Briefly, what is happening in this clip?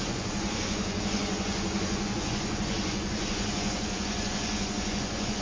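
Pressure washer running, its lance jetting hot water against a bus's side and rear panels: a steady hiss of spray over a steady motor hum.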